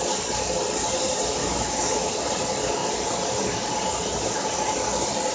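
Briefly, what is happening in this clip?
Water running steadily from a bathroom tap into a sink, a continuous hiss.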